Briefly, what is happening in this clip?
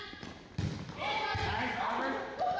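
Volleyballs being hit and bouncing on a hard gym floor: about ten sharp thuds at irregular intervals, echoing in the hall, over ongoing chatter.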